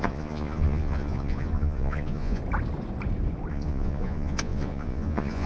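Wind rumbling steadily on the microphone aboard a moored fishing boat, with scattered light knocks and clicks.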